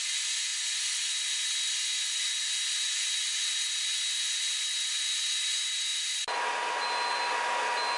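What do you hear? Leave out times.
Hot air gun switched on.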